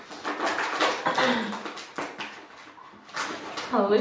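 Women laughing in irregular, breathy bursts of giggles.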